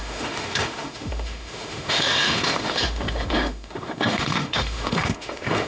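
Handling noise as a large parabolic softbox is fitted onto a studio light. Fabric and frame rustle through the middle, then a quick run of sharp plastic and metal clicks and clacks in the second half as the head is twisted onto the light's mount to lock it.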